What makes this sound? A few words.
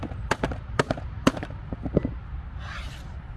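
hammer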